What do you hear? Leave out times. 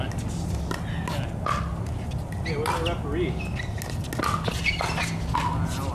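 Sharp pops of pickleball paddles striking plastic balls, a dozen or so at irregular intervals, with players' voices talking in the background over a steady low hum.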